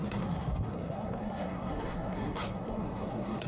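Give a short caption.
Ice climbing on lead: repeated sharp strikes and knocks of ice tools and crampons on ice, with metal gear clinking, over a low steady hum.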